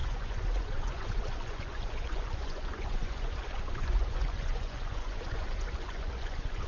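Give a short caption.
Waterfall rushing steadily, an even hiss of falling water over a low rumble.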